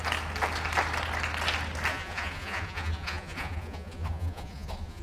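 Audience applauding: scattered hand claps that thin out and die away in the last couple of seconds.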